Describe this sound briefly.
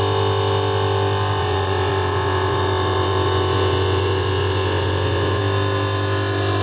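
Supore LE-520 automatic lens edger starting its cycle: two short beeps and a click.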